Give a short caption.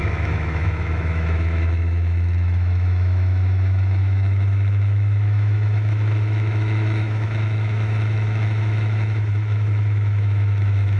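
Motorcycle engine running under way.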